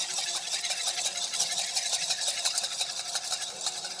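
Wire whisk beating a liaison of egg yolks and cream in a bowl: quick, even strokes of the wires against the bowl, several a second, with one sharper clink near the end.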